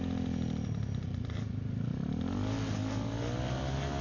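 Grass kart engines running on the start line, more than one at once, heard from a camera mounted on the kart. About halfway through, the pitch dips and then climbs steadily as the engines rev up.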